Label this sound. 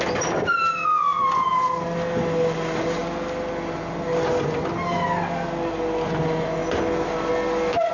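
garbage truck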